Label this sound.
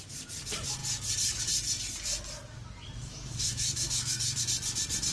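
sanding noise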